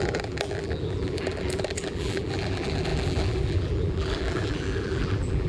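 Wind rumbling steadily on the microphone, over scattered clicks and scrapes as a plastic cup of iced coffee with ice cubes in it is handled.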